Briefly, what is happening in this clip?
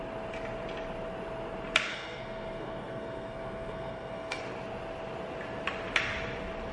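Cooling fan of an LED wash moving head light running steadily, a constant whirring with a steady hum; the fan is not really quiet. Four sharp clicks break in.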